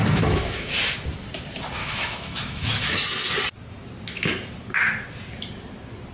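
Water running from a tap into a bathroom sink, stopping abruptly a little past halfway; a few short clicks follow.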